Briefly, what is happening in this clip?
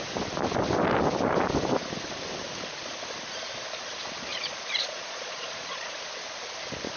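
Steady hissing outdoor background noise.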